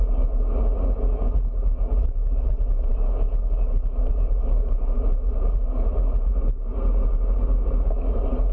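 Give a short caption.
Steady, loud wind rumble on a handlebar-mounted camera's microphone as a road bike rides at speed, mixed with tyre and road noise.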